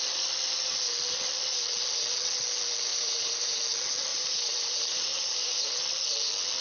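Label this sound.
angle grinder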